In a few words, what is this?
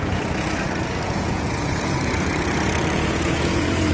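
kart engine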